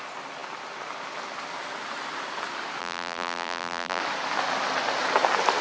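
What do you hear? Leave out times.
Wind rushing through aspen trees.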